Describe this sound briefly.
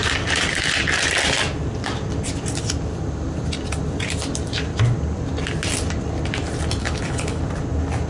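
Photocards and plastic binder sleeves being handled.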